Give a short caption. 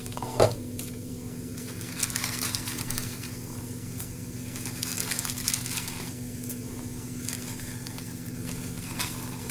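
Plastic Maggi instant-noodle packet crinkling and rustling as it is handled and torn, in several spells.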